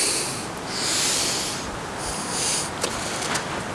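A man breathing close to the microphone, about three soft breaths a second or so apart.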